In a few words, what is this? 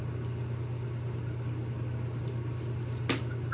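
water tap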